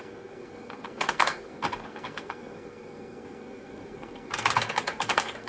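Typing on an IBM buckling-spring mechanical keyboard: a short run of keystrokes about a second in, a few more keys around two seconds, then a fast run of keystrokes near the end. A faint steady hum runs underneath.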